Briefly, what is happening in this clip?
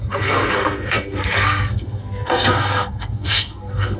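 A cupcake in its paper liner being cut with a knife on a plate.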